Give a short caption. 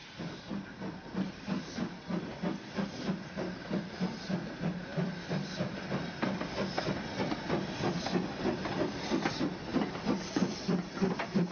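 Ivatt Class 2MT 2-6-0 steam locomotive No. 46521 working a train, its exhaust beating steadily and growing louder as it approaches and passes.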